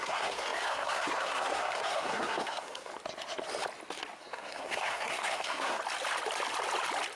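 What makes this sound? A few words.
water splashing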